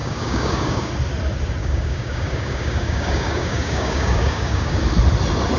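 Small waves breaking and washing up a sandy beach in a steady wash, with wind rumbling on the microphone.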